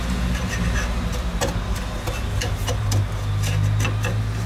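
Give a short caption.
Plastic spatula scraping and tapping in a frying pan, working under a thin spring-roll wrapper that is stuck to the pan.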